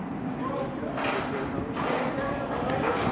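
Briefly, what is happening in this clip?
Steady machinery noise of an airfield flight line, changing in level at a couple of cuts.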